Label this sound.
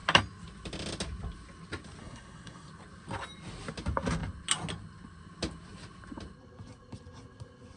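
handling noise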